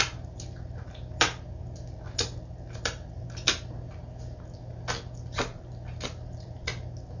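Close-miked wet mouth clicks and lip smacks from licking fingers clean, about a dozen sharp smacks at irregular intervals.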